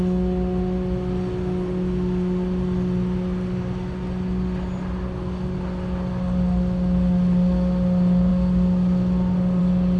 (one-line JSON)
{"title": "berlin, grenzallee: gerüstbauunternehmen - A100 - bauabschnitt 16 / federal motorway 100 - construction section 16: scaffolding company", "date": "2013-07-19 14:13:00", "description": "construction works\nthe motorway will pass about 100 m east of this territory and will connect the existing motorway 100 about 100 m south of this place\nthe federal motorway 100 connects now the districts berlin mitte, charlottenburg-wilmersdorf, tempelhof-schöneberg and neukölln. the new section 16 shall link interchange neukölln with treptow and later with friedrichshain (section 17). the widening began in 2013 (originally planned for 2011) and shall be finished in 2017.\nsonic exploration of areas affected by the planned federal motorway a100, berlin.\njuly 19, 2013", "latitude": "52.47", "longitude": "13.46", "altitude": "35", "timezone": "Europe/Berlin"}